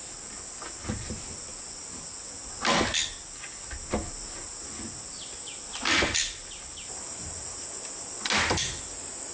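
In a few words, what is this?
knocks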